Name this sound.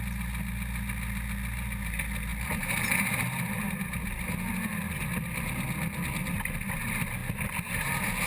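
buggy engine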